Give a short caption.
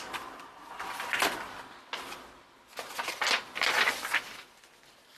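Scissors snipping through a sheet of patterned paper, with the paper rustling and crackling as it is cut and handled, and a few sharp snips along the way.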